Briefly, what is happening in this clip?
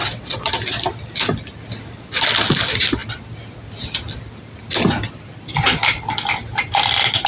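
Hands handling and hot-gluing small craft pieces.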